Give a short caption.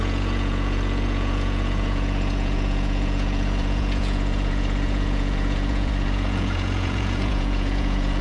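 John Deere compact tractor's diesel engine idling steadily, heard close up.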